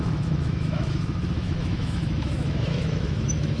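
Dirt bike engine running steadily at low revs, a loud, even rumble of rapid firing pulses as the bike rolls slowly.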